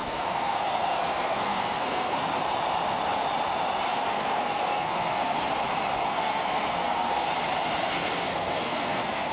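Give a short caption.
Container wagons of a freight train rolling past at speed: a steady rush of wheels on rail with one sharp clank.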